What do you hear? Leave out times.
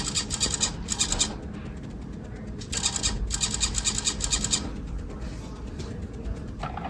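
Hobby servo driving a 3D-printed plastic dragon jaw, chattering it rapidly up and down as a hand comes near the sensor: short bursts of whirring early on.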